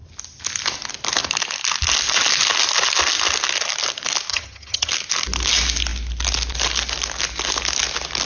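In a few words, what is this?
candy wrapper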